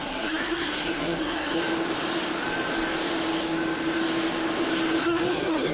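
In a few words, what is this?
jet airliner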